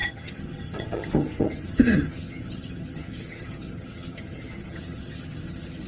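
A fork and spoon stirring and clinking in a ceramic bowl of noodle soup, with a cluster of short sounds between about a half and two seconds in, over a steady low hum.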